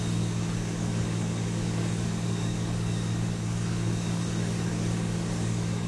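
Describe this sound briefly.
Microlight's propeller engine running steadily at takeoff power through the ground roll and lift-off, one even pitch with no revving, under a steady rush of airflow noise.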